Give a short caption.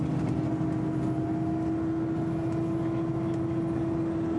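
Diesel engine and Voith automatic transmission of a 2009 Alexander Dennis Enviro400 (Trident 2) double-decker bus under way, heard from inside the passenger saloon: a steady drone.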